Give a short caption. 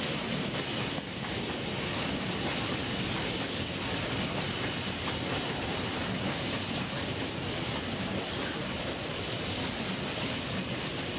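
Open-top freight wagons rolling past at close range: steady, continuous running noise of steel wheels on the rails, with a dense clatter of wheels passing over the rail.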